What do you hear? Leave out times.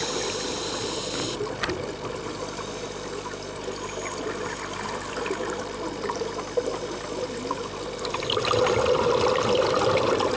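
Scuba diver breathing through a regulator, heard underwater.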